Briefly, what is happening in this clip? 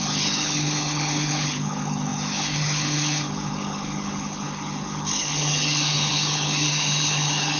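A bench grinder's electric motor runs steadily, spinning a felt polishing wheel charged with abrasive paste.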